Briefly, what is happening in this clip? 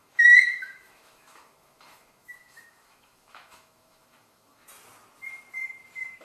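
Six-week-old Shetland sheepdog puppies yelping and whining in play: short high-pitched squeals, many dropping in pitch. They come in three bouts.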